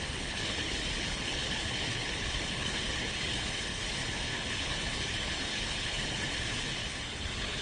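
Steady rushing of a swollen mountain river running in spate.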